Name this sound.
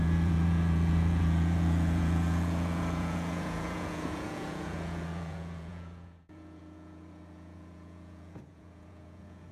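tractor engine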